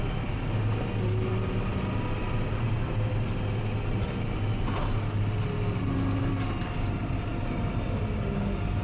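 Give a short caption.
Fendt 724 Vario tractor's six-cylinder diesel running under load while pushing snow with a front plow, with whining tones that rise and fall in pitch as it changes speed. Scattered short clicks and knocks.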